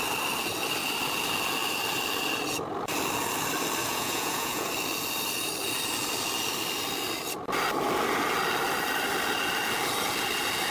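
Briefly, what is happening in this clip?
Bandsaw running and cutting through wooden boards: a steady whine with the rasp of the blade in the wood, dropping out briefly a few times.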